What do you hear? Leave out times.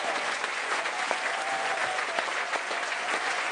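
Sustained applause from a crowd of many people clapping, the choir joining in, at a steady level throughout.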